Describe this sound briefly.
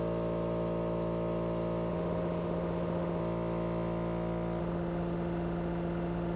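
Small 2-gallon Wood River air compressor running steadily as it recharges its tank, recovering pressure fairly quickly.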